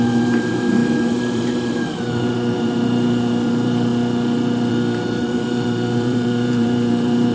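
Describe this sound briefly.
Electric pottery wheel running under load while clay is centered.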